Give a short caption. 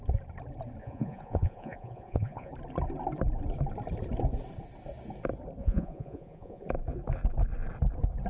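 Scuba diver's exhaled air bubbling and gurgling underwater, coming in several surges with many small pops and knocks. The sound is dull and low, as heard through an underwater camera housing.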